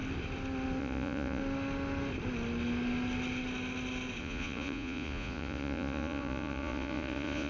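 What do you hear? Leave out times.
Sportbike engine heard from the rider's seat, its revs climbing and falling through a run of curves, with sudden drops in pitch at several gear changes. Wind rushes steadily over the onboard camera.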